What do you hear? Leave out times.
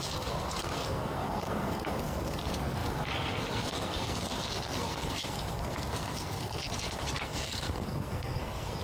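Cut flower stems and dry echinacea seed heads being handled and sorted.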